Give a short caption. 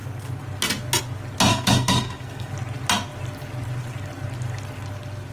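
Chicken pieces in masala being stirred in a large aluminium pot, the spatula scraping and knocking against the pot.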